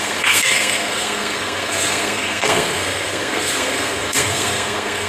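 A metal spatula clinking against the side of a metal kadai while stirring a simmering fish curry: a quick pair of knocks about half a second in, single knocks in the middle, and another quick pair near the end.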